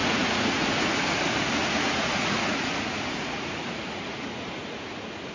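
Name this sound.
waterfall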